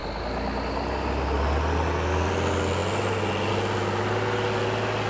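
Tatra six-wheel trial truck's diesel engine working hard under load on a steep off-road climb, its low note stepping up about halfway through. Over it a thin high whine rises steadily in pitch.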